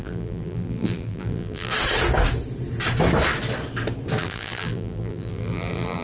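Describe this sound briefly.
Hands handling paper and supplies on a tabletop.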